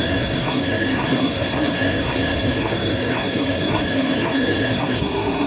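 Creality CR-10 3D printer's stepper motors on the stock A4988 drivers, whining in several steady pitched tones while printing. The tones break briefly about twice a second as the moves change, then cut off suddenly about four and a half seconds in.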